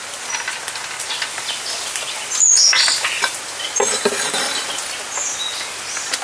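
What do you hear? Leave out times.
Food-preparation sounds: a knife or cleaver knocking on a wooden chopping board and herbs and a raw duck being handled in a metal tray, in scattered knocks and short rustles.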